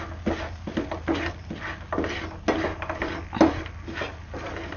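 Wooden spatula stirring and scraping sticky jaggery-coated fried banana pieces around a non-stick frying pan: a run of irregular scrapes and light taps, broken by a brief silent gap near the end.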